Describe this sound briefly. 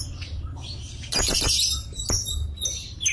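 Caged lovebird chattering.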